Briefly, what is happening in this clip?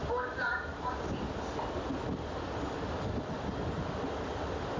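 Loud, steady running noise of a moving train, heard from on board.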